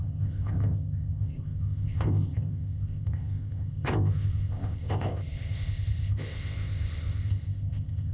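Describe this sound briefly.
Pipe wrenches clicking and clanking against black iron gas pipe and fittings as the jaws are set, rocked and slip, a cheap wrench that has no grip. The sharp metal knocks come irregularly.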